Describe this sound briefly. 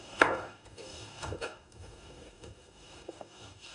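Knife cutting raw chicken breast on a cutting board.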